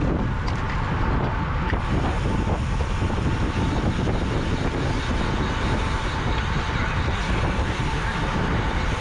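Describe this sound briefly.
Steady wind rushing over the microphone of a camera mounted on a road racing bike moving at about 22 to 25 mph.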